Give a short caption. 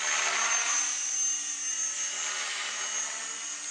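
Align T-Rex 550E electric RC helicopter in flight: a steady high motor whine over the whir of the rotor blades. The sound swells and fades several times and sweeps in pitch as the helicopter moves and tips through flips and inverted flight.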